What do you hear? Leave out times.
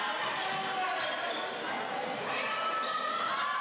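A basketball bouncing on a hardwood gym floor during play, under the steady chatter and calls of spectators and players in a large gymnasium.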